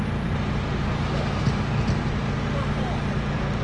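Steady outdoor background noise with a constant low hum. Faint voices and a few faint, brief rising-and-falling whines are mixed in, typical of small electric RC cars running on a race track.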